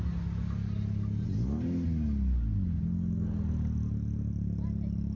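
Car engine running at low revs with a deep, steady exhaust note, blipped up and back down once about two seconds in, as a boxy 1990s Volkswagen two-door sedan rolls past.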